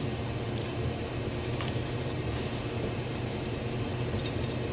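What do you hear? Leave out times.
Light metallic clicks and ticks from small bolts and washers being handled and the turbocharger's housing flange being worked by hand, over a steady low room hum.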